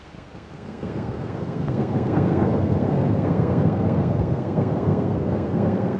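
Street noise, a dense even din, swelling up over the first two seconds, holding, then falling away shortly before the end.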